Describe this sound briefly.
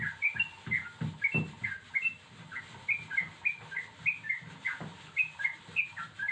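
Young yellow-vented bulbul (trucukan) singing in its cage.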